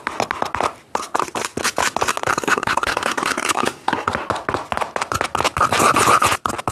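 Fast, aggressive ASMR scratching and tapping on a cardboard tube held right up to the camera: a dense run of quick scratches and taps with brief lulls, loudest about six seconds in.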